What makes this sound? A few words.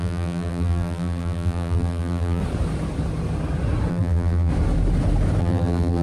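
boat engine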